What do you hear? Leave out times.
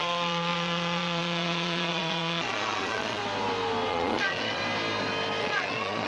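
Two-stroke chainsaw running at high revs while cutting into a log.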